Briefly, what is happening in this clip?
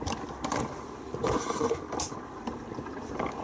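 Miele W487 front-loading washing machine early in its wash cycle, running as it fills and turns its drum with a single pair of jeans. It makes irregular clicks and several short, louder noisy bursts, with a few brief rising-and-falling whines.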